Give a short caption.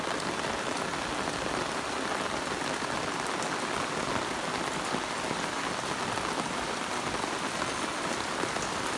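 Heavy rain falling steadily on a paved street, a continuous even hiss of rain on the wet road and surfaces.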